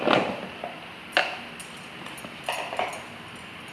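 Chopped raw mango pieces tumbling from a paper bowl into a plastic tub, nudged along with a plastic spoon: a few sharp knocks and light clatters, the loudest about one and a half seconds in.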